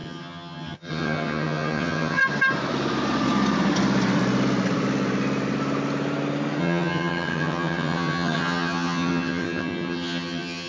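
A car horn gives two short, loud toots, then a car engine revs up and keeps running as the car pulls away, fading slowly.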